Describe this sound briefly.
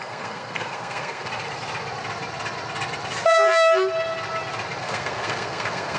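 Electroputere LDE2100 (060-DA) diesel-electric locomotive with its Sulzer diesel engine running, approaching at the head of a freight train and growing steadily louder, with wheels clicking over the rail joints.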